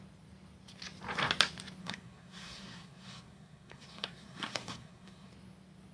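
Comic book's paper pages being turned by hand: papery rustling swishes, the loudest about a second in, then a softer rustle and a few short flicks near the end.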